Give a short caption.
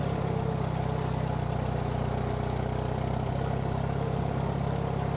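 Allis-Chalmers B tractor's four-cylinder engine running at a steady speed as the tractor is driven, an even note that does not change.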